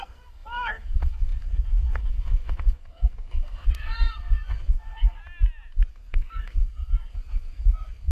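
Footfall thumps and wind rumble on a body-worn camera's microphone as the wearer runs on grass, with players shouting short calls several times.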